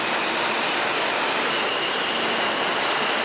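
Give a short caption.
New York City Subway trains running through an underground station: a loud, steady rumble of steel wheels on rail.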